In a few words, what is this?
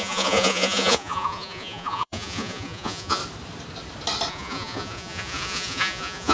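pouring water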